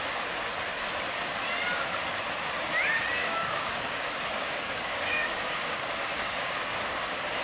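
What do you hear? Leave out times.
Steady rush of water, even and unbroken.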